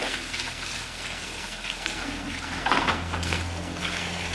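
Water running and splashing steadily from a Tullu electric pump's outlet, with a few louder splashes about three seconds in.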